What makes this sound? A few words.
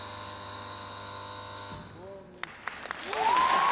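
orchestra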